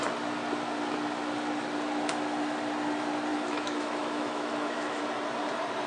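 Steady machine hum with a constant low drone and fan-like noise, crossed by a few faint light clicks.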